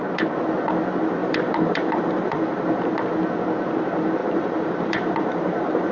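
About ten sharp computer clicks from a mouse and keyboard, several in a quick run about one and a half seconds in and a pair near the end, over a faint steady hum.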